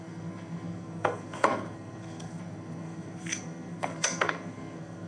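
Plastic cartridge tray and brass .308 Winchester rounds being handled: a few sharp clicks and clinks, in two close pairs about one and a half seconds in and about four seconds in, over a steady low hum.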